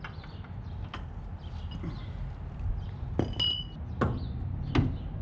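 Metal hand tools clinking and knocking on each other and on concrete, about six separate sharp clinks, one of them with a brief metallic ring.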